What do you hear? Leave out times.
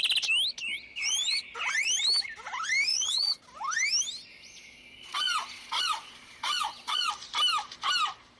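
A run of different animal calls one after another, with no single animal throughout.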